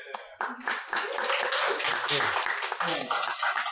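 Small audience applauding with scattered cheers and voices, starting about half a second in and going on to the end.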